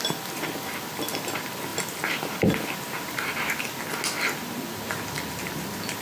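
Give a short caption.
Cat chewing dry kibble mixed with wet canned food: faint, quick, irregular crunching clicks.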